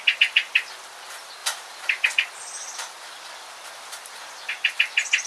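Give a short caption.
Steady rain with songbirds singing over it.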